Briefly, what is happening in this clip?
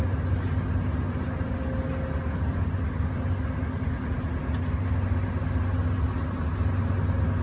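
Steady low hum of an idling vehicle engine.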